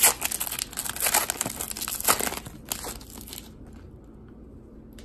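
Trading-card pack wrapper torn open and crinkled by hand: a dense crackling and tearing for about three and a half seconds, then a few faint ticks.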